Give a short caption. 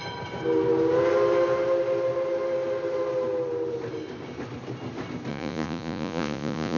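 A short train horn blast that cuts off abruptly.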